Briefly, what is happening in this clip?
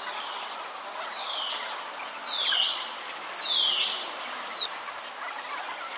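Sped-up room sound.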